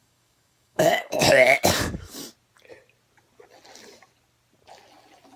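A man gagging and clearing his throat hard for about a second and a half, a loud voiced heave, from a mouthful of sand mixed with calcium powder. It is followed by faint gulps as he drinks water from a bottle.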